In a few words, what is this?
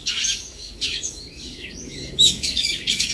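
birds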